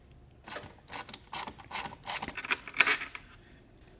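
Hand tools and loose metal fasteners clicking and rattling against a plastic door panel as the factory hardware is undone, in irregular bursts that are loudest about three seconds in.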